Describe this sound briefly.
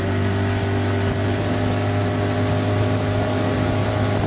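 Motorboat engine running at steady speed, its pitch dipping and climbing back several times as the throttle is eased and reopened, with a hiss of wind and water over it.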